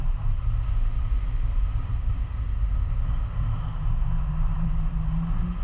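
Wind buffeting a camera microphone and water rushing past a banana boat being towed at speed: a steady, heavy rumble with a fainter hiss of spray.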